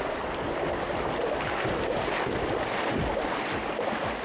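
Rushing river water splashing around a kayak running through a rapid, with wind buffeting the microphone.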